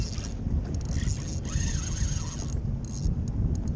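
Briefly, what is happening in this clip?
Wind rushing over the microphone and water splashing as a hooked striped bass thrashes at the surface beside the personal watercraft.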